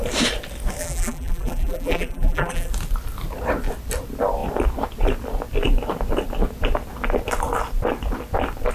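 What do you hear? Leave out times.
A person eating fresh-cream crepe cake close to the microphone: chewing with many small, irregular mouth clicks and wet sounds.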